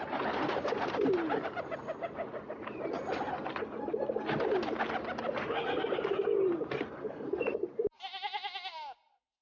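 Southern crowned pigeons cooing: repeated low, falling coos over a busy background of short clicks. About eight seconds in the sound cuts to a sheep bleating twice, each bleat wavering.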